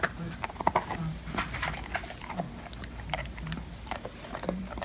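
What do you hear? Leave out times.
A dog chewing and licking an icicle: faint, scattered small crunches and crackles of ice in its mouth.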